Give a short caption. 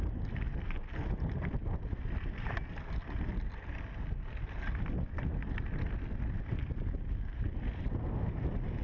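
Wind rushing over a chest-mounted GoPro's microphone while riding a bicycle: a loud, steady rumble with no pauses.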